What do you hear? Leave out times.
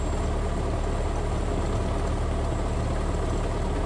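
Single-engine light aircraft's piston engine idling steadily with the propeller turning, heard from inside the cockpit while the plane holds at the runway threshold before takeoff.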